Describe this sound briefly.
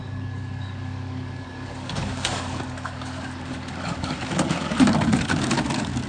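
Freightliner M2106 garbage truck's diesel engine rising in pitch as it pulls ahead.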